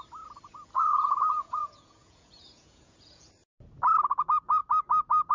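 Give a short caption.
Several local zebra doves (perkutut) calling back and forth.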